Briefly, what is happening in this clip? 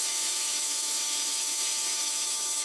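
Small airbrush compressor running with a steady whine whose pitch drops slightly while the airbrush is spraying.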